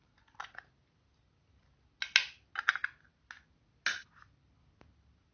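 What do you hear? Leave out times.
Pink slime and soft foam clay being handled in a glass bowl: scattered short crackles and clicks, irregular, with quiet gaps between.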